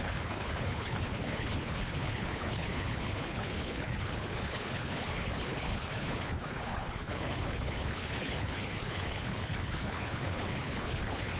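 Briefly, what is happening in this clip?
Steady rush of wind and riding noise from a Kawasaki KLR650 motorcycle cruising at road speed, with wind buffeting the bike-mounted camera's microphone.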